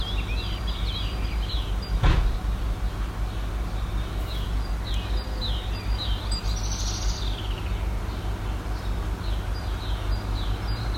Unnamed Road, Litomyšl, Česko - Outside from inside
Sound of czech birds that I hear every day from a window in my room. Place: Litomyšl